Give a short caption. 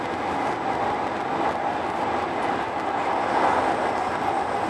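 Eurostar Italia high-speed train running along the line, heard from inside the passenger carriage as a steady, even rush of rolling noise.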